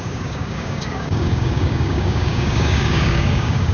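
Street traffic, mostly motorbike engines going past. About a second in a vehicle passes close and louder, and the sound cuts off suddenly at the end.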